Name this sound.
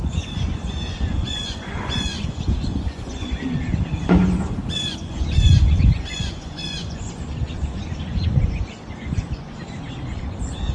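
birds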